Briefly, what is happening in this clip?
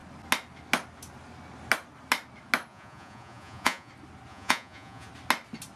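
Hand hammer forging a glowing piece of rebar on a steel post anvil.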